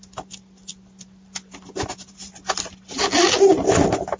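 Hands working a vinyl decal sticker onto a toddler bed's headboard: scattered small clicks and taps of fingers on the board and sticker, turning into a steadier rustling rub from about three seconds in as the sticker is smoothed down.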